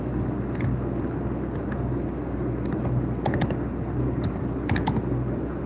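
Sparse computer-keyboard keystrokes, a few clicks at a time with a small cluster about four and a half seconds in, over a faint steady hum.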